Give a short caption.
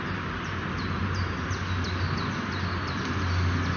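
Outdoor ambience.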